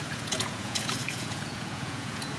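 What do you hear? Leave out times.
Water sloshing and splashing in a metal basin as hands wash bunches of long beans and leaves, with irregular splashes and drips over a steady low background hum.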